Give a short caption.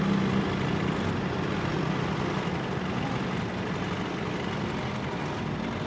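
Street traffic.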